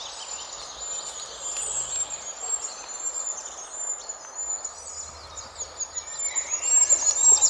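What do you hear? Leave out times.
Songbirds singing in a forest.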